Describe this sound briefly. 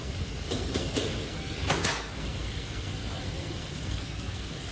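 Steady low roar of a commercial kitchen's gas wok burners and extractor hood, with a faint steady whine.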